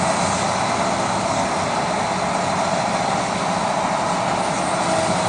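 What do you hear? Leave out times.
Liebherr R 926 crawler excavator working: its diesel engine runs steadily under hydraulic load, with a thin whine that comes and goes.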